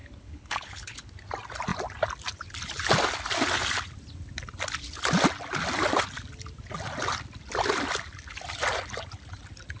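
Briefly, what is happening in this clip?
Hands sloshing and squelching through shallow muddy water.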